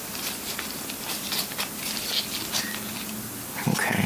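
Wooden snake cube puzzle blocks being turned and fitted by latex-gloved hands: faint scattered clicks of wood on wood, with glove rustling. A brief, louder, low sound comes near the end.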